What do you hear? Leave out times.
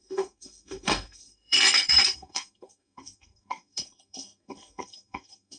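Small kitchen food chopper's bowl and a glass mixing bowl clinking and knocking as a spatula scrapes chopped garlic out of the chopper into the mixing bowl.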